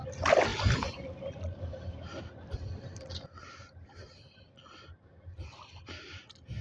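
Shallow lake water sloshing and splashing among shoreline rocks as a channel catfish is held in it by hand and let go, in a run of short splashy washes. A louder splash or scrape comes about half a second in.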